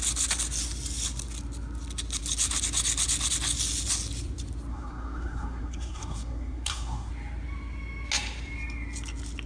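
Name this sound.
hand tool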